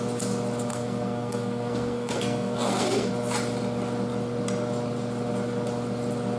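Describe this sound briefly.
Steady electrical hum with a few light clicks.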